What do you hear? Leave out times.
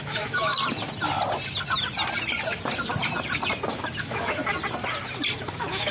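A flock of chickens clucking and calling while they feed, many birds at once.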